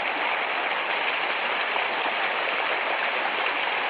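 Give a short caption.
Small stream rushing over rocks, a steady, even splashing rush of water.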